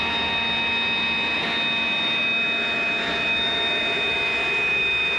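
Battery-powered handheld leaf blower running steadily: a rush of blown air with a high motor whine holding several steady pitches, loud enough to read about 83 decibels some three feet from the ear.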